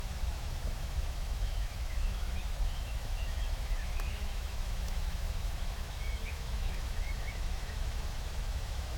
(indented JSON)
{
  "title": "Berlin, Buch, Mittelbruch / Torfstich - wetland, nature reserve",
  "date": "2020-06-19 14:00:00",
  "description": "14:00 Berlin, Buch, Mittelbruch / Torfstich 1",
  "latitude": "52.65",
  "longitude": "13.50",
  "altitude": "55",
  "timezone": "Europe/Berlin"
}